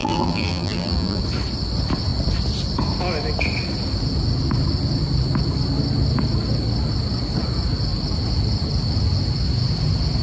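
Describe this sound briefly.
Tennis rally on a hard court.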